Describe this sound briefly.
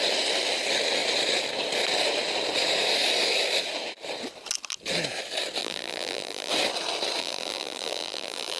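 Skis scraping and crunching over firm, crusty snow, with a couple of sharp knocks along the way.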